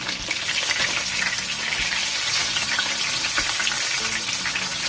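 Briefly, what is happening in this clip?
A whole seasoned snapper frying in hot oil, with a dense crackling sizzle.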